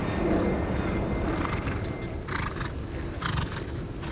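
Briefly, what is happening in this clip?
Hoofbeats of a thoroughbred racehorse and its pony horse on a dirt training track.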